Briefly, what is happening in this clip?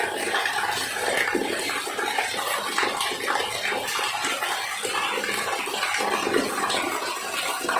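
Rainwater from a terrace pouring in a thin stream and splashing steadily into a concrete drain channel.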